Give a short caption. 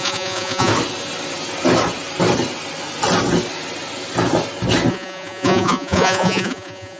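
Vacuum cleaner running, its hose nozzle sucking latex gloves off a laminate floor.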